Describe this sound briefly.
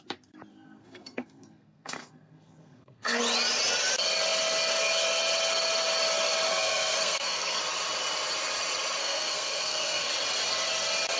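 A few sharp clicks and taps.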